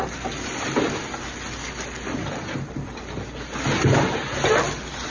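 Plastic garbage bag rustling as it is gathered and lifted out of a stainless steel trash can, with a single thump about three and a half seconds in.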